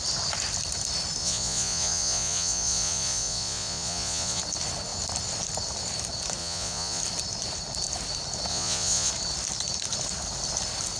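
Wood bonfire crackling, with many small irregular pops, over a steady high chorus of night insects pulsing a few times a second.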